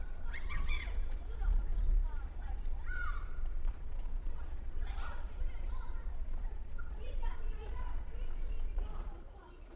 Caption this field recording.
Kids playing football in front of church, cars and motorcycles passing by, people chatting. Recorded with a SD mixpre6 with a a pair of 172 primos clippy (omni mics) in AB stereo setup.